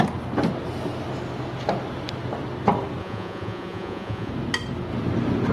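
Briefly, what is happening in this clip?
Metal socket wrench and socket clinking and knocking against the engine as a tight 13 mm timing-cover bolt is worked loose.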